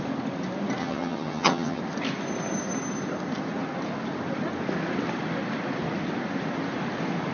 Französische Straße, Berlin, Deutschland - Start of the temporary car-free section
sitting in the first Parklet of the Project "autofreie Friedrichstraße", in front of Lafayette, sound of cars at the corner and people walking by; some bicycles passing by
13 November